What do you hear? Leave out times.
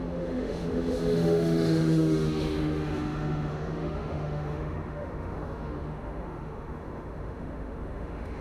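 GMC Hummer EV electric pickup moving slowly.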